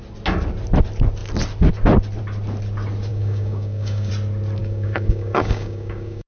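Goat chewing hay close to a miniature microphone, a run of crisp crunching clicks. A low steady hum runs underneath from about two seconds in, and the sound cuts off suddenly, with loud munching starting again just before the end.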